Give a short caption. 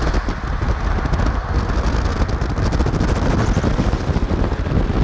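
Road and wind rush of a car driving at motorway speed beside a semi-truck.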